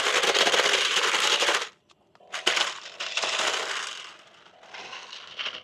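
Battery-powered RC stunt car spinning in place: its electric drive motors run with a faint whine while the wheels scrub and rattle in a dense rattling noise. It stops suddenly about one and a half seconds in, then runs again in shorter, quieter bursts as the throttle is worked.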